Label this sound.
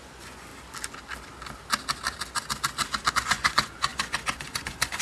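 felting needle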